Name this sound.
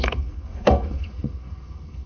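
plastic bucket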